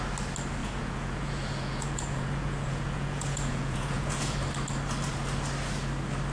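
Scattered clicking at a computer, mostly in pairs a fraction of a second apart, with a quick run of clicks in the middle, over a steady low hum and hiss.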